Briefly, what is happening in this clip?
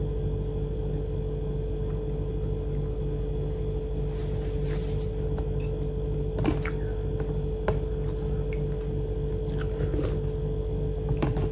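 Soft eating sounds, chewing and handling of french fries, with scattered small clicks, over a steady electrical hum with a constant tone.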